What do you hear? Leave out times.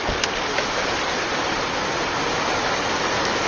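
A Toyota Land Cruiser Prado SUV wading through a shallow river: steady rushing and splashing of water at the wheels.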